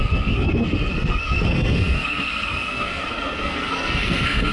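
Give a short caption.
Thameslink Class 700 electric multiple unit departing and gathering speed: its traction motors give a steady two-tone whine, over a low uneven rumble.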